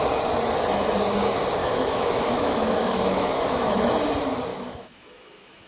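A steady hiss that drops away about five seconds in.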